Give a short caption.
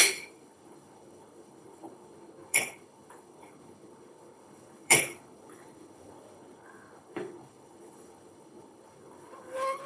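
Glass tumblers and a steel tumbler clinking and knocking as they are handled and set down on a tabletop. A few sharp knocks are spread out.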